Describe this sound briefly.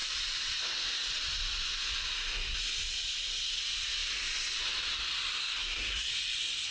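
Small steam tank locomotive hissing steadily as steam blasts from its open cylinder drain cocks while it moves off slowly.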